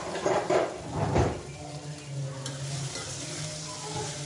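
Sliced onions sizzling in hot oil in an aluminium kadai, being sautéed until they turn pink. A few loud knocks and clatters come in the first second and a half, and a spatula stirs the onions near the end.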